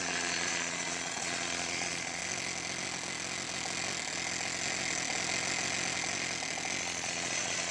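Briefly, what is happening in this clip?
Toyan single-cylinder four-stroke model engine running steadily on a coil-on-plug spark ignition.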